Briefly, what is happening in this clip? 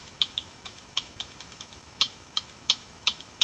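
Keystrokes on a computer keyboard.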